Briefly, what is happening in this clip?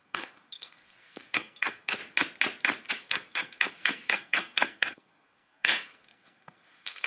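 Flintknapping: a hammerstone and an antler billet striking the edge of a stone biface as it is shaped into a disc, making sharp stone clicks and clinks in scattered groups.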